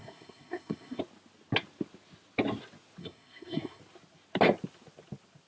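Knocks, rubs and thumps of a knobby Maxxis Bighorn ATV tire on its wheel being lifted, turned and laid down on a wooden table, with the loudest knock near the end.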